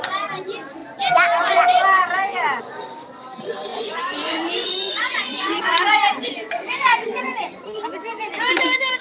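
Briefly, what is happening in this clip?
Many children's voices chattering and calling out over one another, none clear enough to follow.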